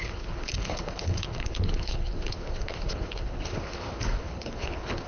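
Small clear plastic bags of fishing jigs being handled and opened by hand: scattered light clicks and crinkles, with one sharper click about four seconds in.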